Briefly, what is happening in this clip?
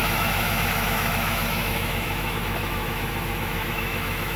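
Kubota DC105X combine harvester's diesel engine running steadily under load while its unloading auger pours rice grain into a truck bed.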